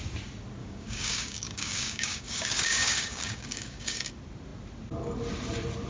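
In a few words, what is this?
curry leaves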